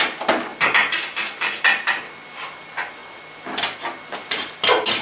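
Irregular scrabbling, scraping and light knocks of animals at the pet dormice's cage, in short bursts with pauses, loudest near the end.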